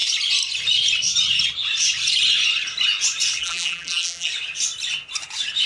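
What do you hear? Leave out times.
Budgerigars chattering and warbling without a break, a dense stream of quick high chirps and squawks: the chatter of a courting pair.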